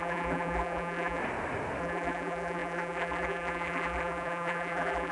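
British Rail Class 50 'Hoover' diesel locomotive, with its English Electric sixteen-cylinder engine, working under power as it hauls its passenger train away, with a steady low engine drone and the rumble of the train.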